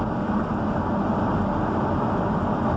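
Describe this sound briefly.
Steady road noise inside a car cruising at highway speed: tyres and engine making an even, low rumble.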